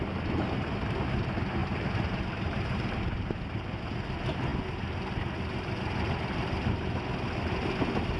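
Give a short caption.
Ruston narrow-gauge locomotive's engine running with a low, even beat as the loco drives along the track and comes past close by.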